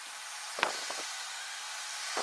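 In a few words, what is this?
pencil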